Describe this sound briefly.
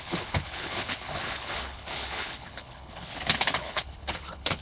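A steady high-pitched chorus of crickets runs throughout.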